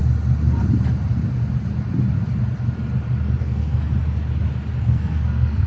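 Steady low drone of a river cruise ship's engines running.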